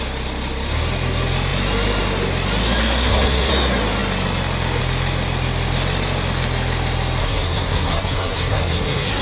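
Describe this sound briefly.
Forklift engine running under load with a pickup truck up on its forks, its revs stepping up and down.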